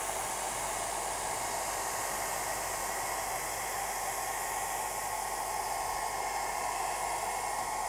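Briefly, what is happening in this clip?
Handheld hot-air blower switched on and blowing over wet epoxy resin.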